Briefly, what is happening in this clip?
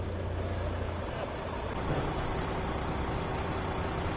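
Heavy diesel lorry engines running steadily.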